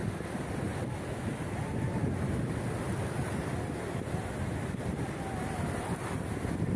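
Stormy sea surf: rows of waves breaking and rushing on the shore in a continuous loud wash, with strong wind buffeting the microphone.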